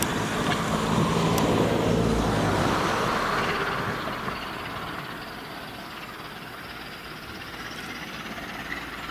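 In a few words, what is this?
diesel locomotive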